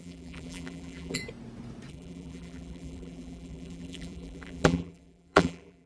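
Meat cleaver chopping grilled jerk chicken thighs on a plastic cutting board: a few light knocks, then two sharp chops in quick succession about four and a half seconds in.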